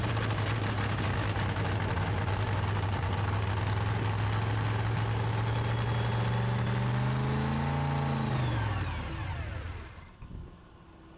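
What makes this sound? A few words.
car engine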